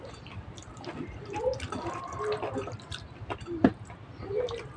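Close-up wet eating sounds: a man chewing karedok and rice eaten by hand, with many small wet clicks and smacks and soft squelches as his fingers work the sauced vegetables and rice. One sharper click comes a little before four seconds in.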